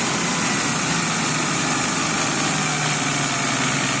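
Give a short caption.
Truck engine idling steadily, heard up close at the ZF automatic transmission with its side-mounted power take-off.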